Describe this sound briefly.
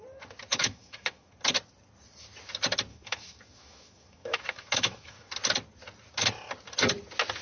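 Irregular clicks and rattles from handling the ignition key and controls in a truck cab while the engine does not start; no engine is running.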